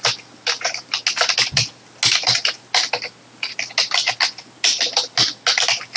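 Typing on a computer keyboard: quick runs of key clicks broken by short pauses, over a faint steady low hum.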